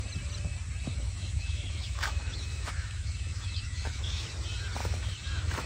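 Birds chirping and calling, many short chirps and warbles, over a low steady rumble, with a few sharp clicks.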